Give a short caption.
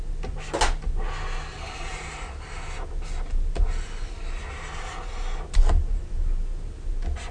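Stylus of a Huion pen tablet scratching and tapping on the tablet surface while letters are drawn by hand. It comes as short strokes with scattered sharp clicks and some low thumps.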